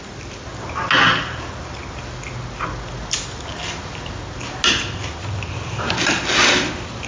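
Toasted cheese sandwich being bitten and chewed: a loud sharp crunch about half a second in, two smaller crunches later, and a stretch of chewing near the end.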